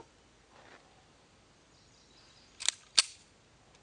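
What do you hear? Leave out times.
Metal clicks from a Beretta M9 pistol being handled.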